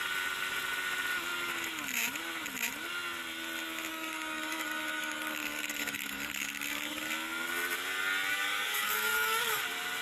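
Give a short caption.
Kawasaki ZXR400 inline-four racing engine revving high, its pitch climbing and falling again and again with throttle and gear changes.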